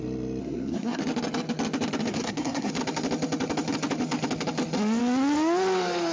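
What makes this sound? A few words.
snowmobile engine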